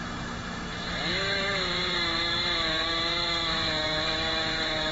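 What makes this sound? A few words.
chainsaw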